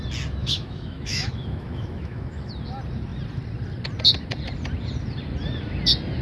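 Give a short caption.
Birds giving short, sharp alarm calls at irregular intervals.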